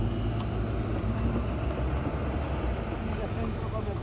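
Steady low rumble of city road traffic, with voices in the background.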